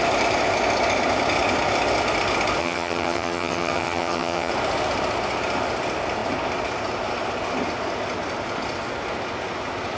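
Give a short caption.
DR class 118 (V 180) diesel-hydraulic locomotive running.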